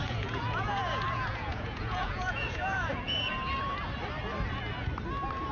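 Many overlapping voices of children and adults shouting and calling out, some high-pitched and some drawn out, with no single voice standing out.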